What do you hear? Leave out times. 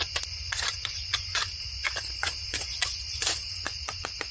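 A stick poking and breaking up glowing campfire coals.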